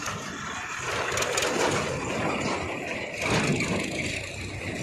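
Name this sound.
tractor engine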